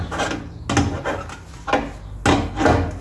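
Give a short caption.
Hand work on an air compressor's metal air tube and its threaded fitting.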